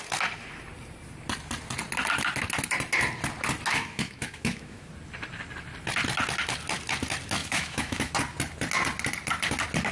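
Paintball markers firing in rapid volleys of sharp pops. There is a short run of shots at the start, a pause of about a second, then two longer, dense strings of shots, several a second, with a brief lull between them about halfway through.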